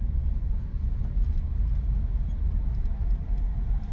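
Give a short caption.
A car driving: a steady, deep rumble of road and engine noise.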